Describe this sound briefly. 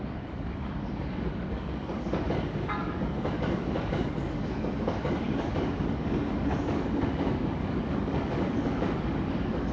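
A 15-car JR East local electric train rolling out of the station.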